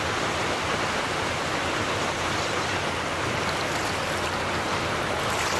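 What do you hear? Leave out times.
Small ocean waves lapping and washing in shallow surf, a steady wash of water.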